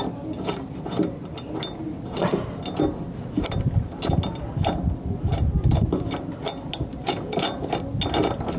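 Irregular metallic clicks and rattles as a loosened mower blade bolt is unscrewed by hand from the crankshaft, the blade and bolt shifting against the blade adapter.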